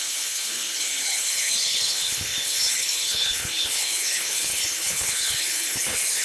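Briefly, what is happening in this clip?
Angle grinder with a cut-off disc cutting through a rectangular steel tube clamped in a vise.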